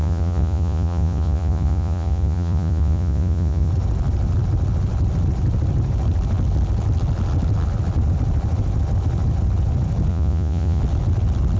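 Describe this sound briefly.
Helicopter rotor and engine noise, running steadily with a heavy low beat and a high hiss.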